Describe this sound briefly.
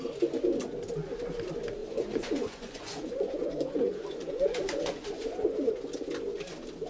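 Several racing pigeons cooing, the coos overlapping one another without a break, with a few light clicks among them.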